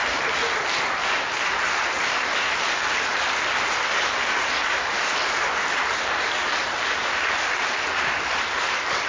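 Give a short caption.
Audience applauding.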